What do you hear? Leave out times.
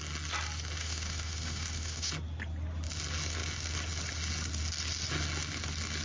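Stick (shielded metal arc) welding on a steel truck chassis rail.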